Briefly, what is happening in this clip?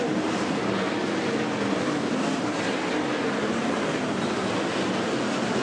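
A field of winged sprint cars' 410 cubic inch methanol V8 engines lapping a dirt oval. They make a loud, continuous drone whose pitch rises and falls as the cars pass and go round the turns.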